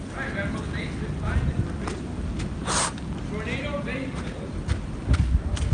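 Wind rumbling on a handheld microphone and footsteps on wet ground while walking, with faint voices in the background. A short sharp rustle comes about two and a half seconds in.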